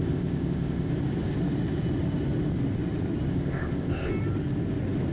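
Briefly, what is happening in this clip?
Cabin noise of a Boeing 777-200ER on its take-off roll: the jet engines at take-off thrust and the wheels rumbling on the runway, a loud, steady, low noise.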